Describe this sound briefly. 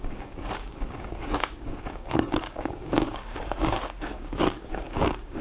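Close-up crunching and chewing of shaved ice, with many small crackling cracks in quick succession.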